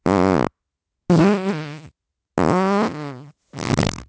FART SOUND 44
Zoom H1n fart